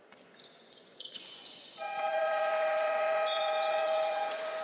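Basketball arena buzzer sounding one loud, steady horn tone. It starts about two seconds in, holds for about two and a half seconds and then trails off. A few short high squeaks come just before it.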